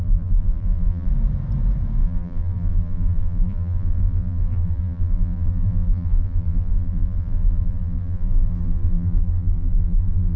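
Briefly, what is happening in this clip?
Cabin sound of a BMW 218i Active Tourer, a 1.5-litre petrol with a seven-speed dual-clutch gearbox, driving at city speeds: a steady low rumble of engine and road noise.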